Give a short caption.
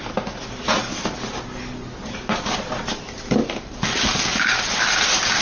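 A few light knocks and clicks of small bottles and cardboard packaging being handled.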